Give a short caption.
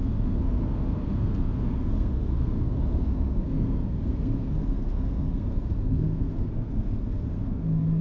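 Ford Ranger Raptor's twin-turbo V6 pulling.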